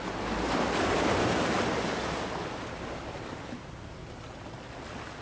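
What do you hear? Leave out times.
Ocean waves breaking on a beach.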